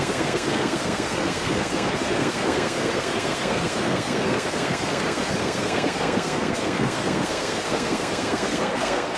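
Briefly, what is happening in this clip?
Rushing, spraying water.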